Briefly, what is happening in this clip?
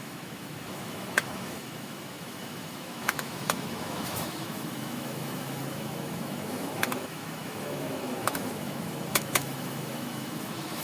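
Public payphone being used: the handset taken up and the metal keypad buttons pressed, a dozen or so sharp clicks spread unevenly over a steady background hiss.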